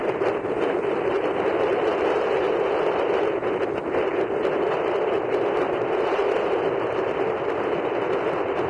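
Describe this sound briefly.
Steady, loud wind rushing over the microphone.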